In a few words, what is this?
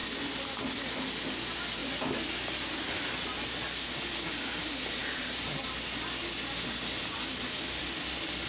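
water tap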